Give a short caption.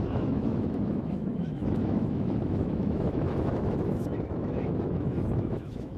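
Wind buffeting the microphone.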